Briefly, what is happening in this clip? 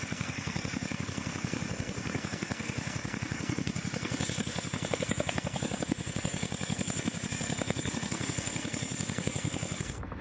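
Boeing Chinook tandem-rotor helicopters running in flight and in a low hover, a continuous heavy rotor and turbine sound.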